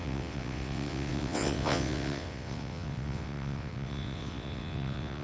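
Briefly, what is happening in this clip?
Steady low drone of a vehicle engine running.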